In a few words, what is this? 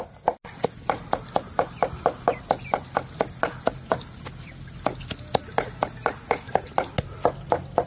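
knife chopping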